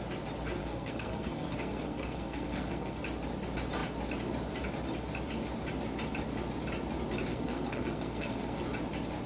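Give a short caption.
Weight-driven cuckoo clock ticking steadily and faintly.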